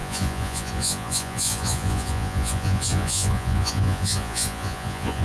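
Felt-tip marker rubbing across paper in short repeated strokes while shading in part of a drawing. The strokes stop about four and a half seconds in.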